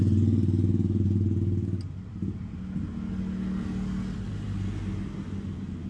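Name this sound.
scooter engine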